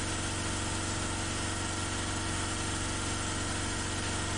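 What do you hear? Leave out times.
Steady mechanical hum of workshop machinery.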